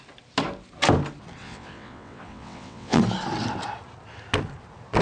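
A wooden door pulled shut, knocking as the latch catches about a second in. Further clunks and a short rattle follow a few seconds later.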